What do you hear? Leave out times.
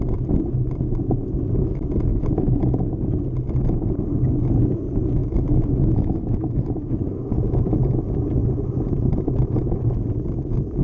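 Mountain bike rattling and clattering over rough trail at speed, with many small knocks throughout, under a constant rumble of wind on the microphone.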